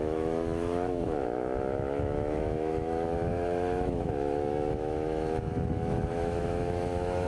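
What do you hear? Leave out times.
Honda CBR150R's single-cylinder engine pulling away and accelerating through the gears.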